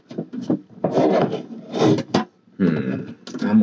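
A box being handled and moved aside, with rubbing, rustling and a few sharp clicks and knocks, mixed with short bits of mumbled speech.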